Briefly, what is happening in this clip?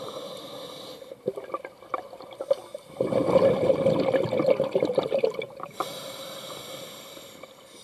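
Scuba diver breathing through a regulator underwater.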